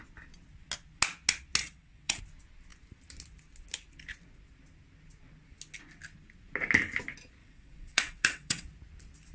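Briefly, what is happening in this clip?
Eggs being cracked against a bowl and emptied into it: scattered sharp clicks and knocks of shell and dish.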